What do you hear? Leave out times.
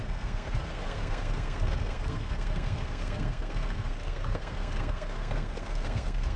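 Land Rover driving slowly over rough, wet off-road ground: a steady low rumble of the vehicle with a few small knocks.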